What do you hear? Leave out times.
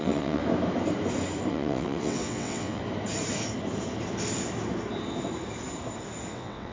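London Midland Class 350 Desiro electric multiple unit pulling away.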